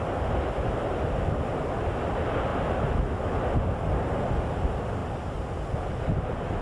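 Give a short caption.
Wind buffeting the microphone: a steady, loud rushing with a deep, irregular low rumble.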